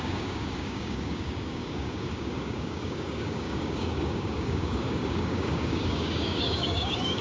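Sea surf breaking and washing up a sandy shore: a steady, low rush of waves. About six seconds in, a high, wavering whistle-like call sounds over it.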